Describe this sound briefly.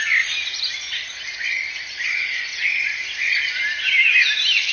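A dense chorus of many small birds chirping and calling at once, high-pitched and overlapping throughout.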